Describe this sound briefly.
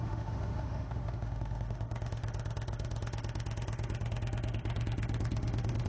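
A 2007 Harley-Davidson Road King Classic's 96-cubic-inch V-twin idling steadily, through what the seller takes for aftermarket mufflers.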